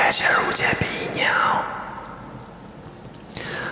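A man's breathy, whispered vocal sounds close to a wired earphone microphone, with no clear words. They start suddenly, are loudest in the first second and fade out, with a brief hissy burst near the end.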